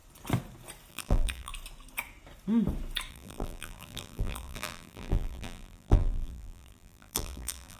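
Close-miked eating sounds: wet chewing, sucking and smacking on seafood, broken by sharp clicks and taps, with a short rising-and-falling tone about two and a half seconds in.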